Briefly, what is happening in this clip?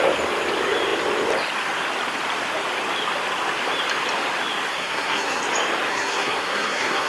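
Outdoor ambience by a small stream: a steady rushing hiss, with frequent short, high chirps from small birds.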